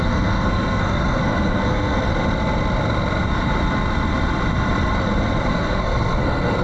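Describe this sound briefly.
Motorcycle engine running steadily as the bike rides along a gravel dirt track, at an even pace throughout.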